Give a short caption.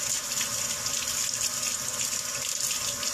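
Water running from a kitchen sink's lever tap into the basin while hands are washed under the stream.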